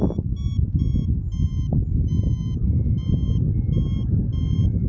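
Paragliding variometer beeping about twice a second, the beep it gives when the glider is climbing in lift, over steady wind rumble on the microphone.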